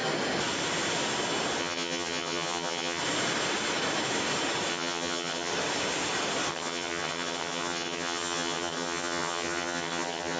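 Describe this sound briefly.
Airbus A400M Atlas's four turboprop engines running on the ground.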